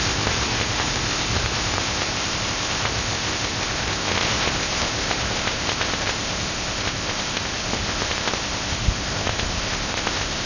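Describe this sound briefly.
Steady hiss and scattered crackles of an old film soundtrack over a low steady hum.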